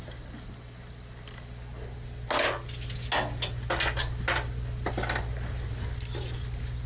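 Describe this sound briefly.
A fishing boat's engine drones low and steady.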